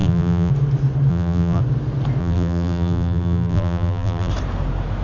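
A vehicle engine idling with a steady low hum, which cuts off suddenly about three seconds in, leaving a low traffic rumble.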